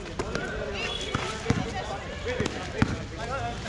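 Basketball bouncing on an outdoor concrete court: a few hard single bounces in the second half, with players' voices calling out around them.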